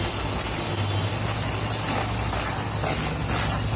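Broad bean curry frying in a kadai: a steady sizzling hiss over a low hum. Near the end comes the faint scrape of a spatula stirring the beans.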